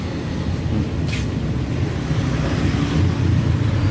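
Steady low rumble of nearby road traffic, with a brief crisp rustle about a second in.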